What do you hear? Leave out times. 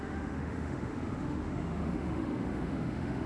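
Road traffic, with a London double-decker bus passing close by.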